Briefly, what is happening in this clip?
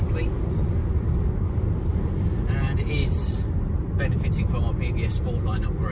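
Steady diesel engine and road noise inside the cabin of a Citroen Dispatch van with a 1.6 BlueHDi 115 four-cylinder turbodiesel, driving along an open road.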